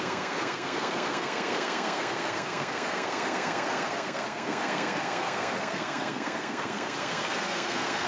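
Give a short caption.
Tinker's Creek rushing over rocks in shallow rapids: a steady, loud rush of moving water.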